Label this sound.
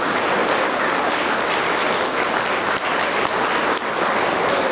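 applause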